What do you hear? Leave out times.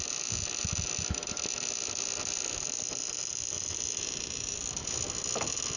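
Electrical arcing in a double-pole circuit breaker carrying about 18 amps: a steady hiss with irregular crackles and ticks. The wire at its terminal has its insulation burned off; the electrician thinks the arcing is inside the breaker but says it could be at the terminal connection, most commonly a loose, under-tightened screw.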